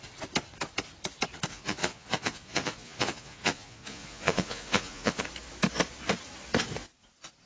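Wooden digging sticks striking and breaking up hard, dry, stony ground, two people working at once, making a quick, uneven run of knocks and thuds. The strikes stop about six and a half seconds in, leaving a few faint clicks.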